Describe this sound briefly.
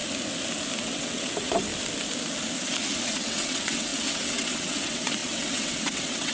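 Food sizzling steadily in a frying pan, with a few light clicks.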